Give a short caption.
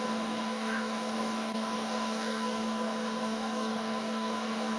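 Milling machine spindle running steadily with a constant hum while a 5 mm carbide endmill feeds down into a sheared bolt in the cylinder head.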